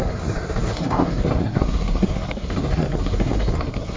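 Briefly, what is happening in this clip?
Vehicle on the move off-road: a steady low rumble of engine and travel noise, with wind buffeting the microphone.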